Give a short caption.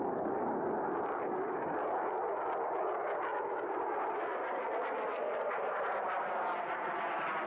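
F-16 Fighting Falcon jet engine heard loud and steady as the fighter flies low past.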